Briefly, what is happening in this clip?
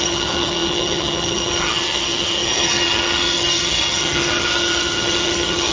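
Table saw running with a steady whine, ripping a thin strip off a cedar board.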